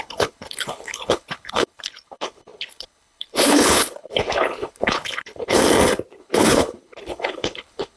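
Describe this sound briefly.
Close-miked eating.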